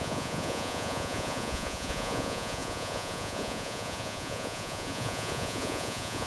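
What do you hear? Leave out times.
Steady running water: a small waterfall trickling down a rock wall into a pool.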